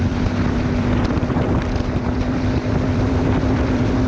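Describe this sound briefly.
Aprilia Tuono 1000R's V-twin engine running at a steady cruising speed.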